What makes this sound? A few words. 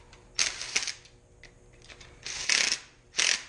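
impact driver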